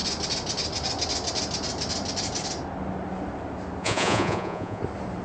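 A willie wagtail gives its rapid, ticking scolding chatter, about ten notes a second, for about three seconds. This is its alarm call while it mobs a Brown Goshawk. Later, a door clacks once loudly.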